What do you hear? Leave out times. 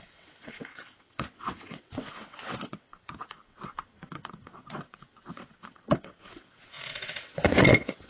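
Scissors snipping and cardboard-and-plastic toy packaging rustling in short scattered clicks as a doll is cut free from its box.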